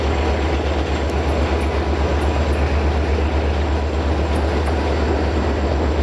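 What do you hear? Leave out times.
Sulzer 12LDA28 twelve-cylinder diesel engine of a CFR class 060-DA locomotive running with a loud, steady deep drone.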